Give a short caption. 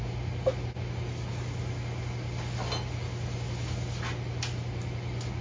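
Steady low machine hum with scattered sharp metallic clicks and clinks from a steel portal gear being wiped and worked with a pick.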